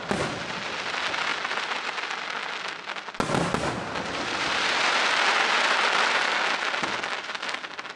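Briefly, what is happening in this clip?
Aerial fireworks shells bursting.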